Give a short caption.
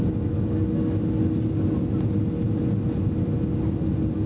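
Cabin noise of a Boeing 737-800's CFM56-7B jet engines running steadily, a low rumble with two steady tones.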